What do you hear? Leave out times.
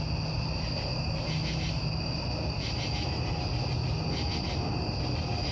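Crickets and other insects calling.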